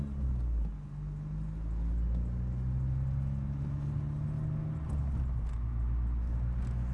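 Car engine and exhaust droning steadily while driving, the pitch shifting about a second in and again around five seconds.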